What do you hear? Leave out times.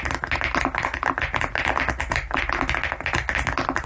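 Fast, continuous typing on an MCHOSE GX87 aluminium tenkeyless mechanical keyboard fitted with 80Retros x HMX Game 1989 switches: a dense, even stream of key clacks.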